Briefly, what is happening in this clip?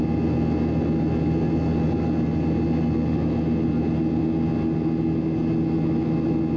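Boeing 737-800's CFM56-7B jet engines and airflow, heard from inside the passenger cabin as a loud, steady drone in the climb after takeoff. A few steady hum tones sit over a broad rushing noise, unchanging throughout.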